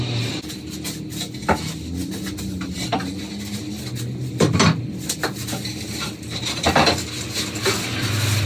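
Wooden frame pieces knocking and clattering as they are handled and fitted together, with a few sharp knocks. A cordless drill runs briefly near the start and again near the end with a low steady hum.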